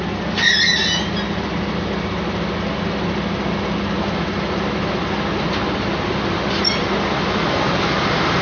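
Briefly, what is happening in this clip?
SU42 diesel shunting locomotive's engine running steadily as it moves past at low speed.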